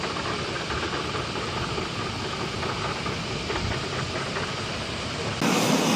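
Steady rushing noise, then a sudden jump near the end to louder, hissing engine noise of MV-22 Osprey tiltrotors running on the flight line.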